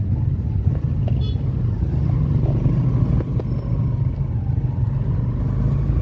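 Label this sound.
motorcycle tricycle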